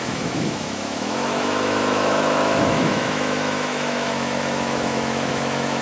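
Yamaha TMAX maxi-scooter's engine running under way. Its note sags in the first second, then rises about a second in as the scooter picks up speed and holds steady, over a soft hiss.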